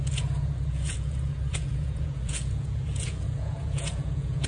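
Footsteps squelching on waterlogged grass, a steady walking pace of about seven steps in five seconds, over a steady low rumble.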